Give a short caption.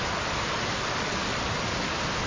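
Steady rushing of flowing water, an even noise with no single impacts.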